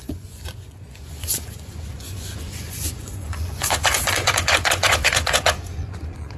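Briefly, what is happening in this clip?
Plastic frame parts of a folding baby high chair being handled: scattered light clicks.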